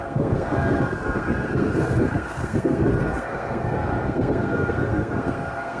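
Strong wind buffeting the microphone in uneven gusts, with a steady hum of several held tones behind it.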